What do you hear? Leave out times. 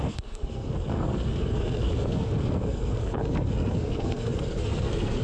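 Wind buffeting the microphone over the steady hum of a knobby Maxxis Minion DHR II 29x2.6 mountain-bike tyre rolling at speed, with a few faint clicks.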